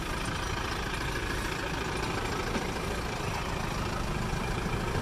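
Vehicle engines idling steadily, from a bus and motor scooters stopped close by.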